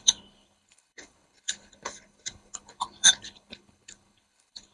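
Eating sounds: scattered soft clicks and wet smacks of chewing and of fingers mixing rice, curry and grilled fish on a plate. There are a dozen or so, irregularly spaced, and the loudest come near the start and about three seconds in.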